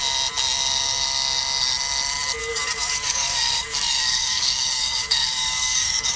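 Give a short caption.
Scroll saw running steadily while cutting a wooden panel: a constant mechanical buzz with a fixed high tone.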